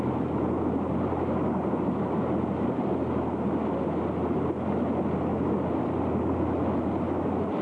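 Floodwater of the swollen Malom stream rushing through a village street: a loud, steady rush of water, with a low hum underneath that stops near the end.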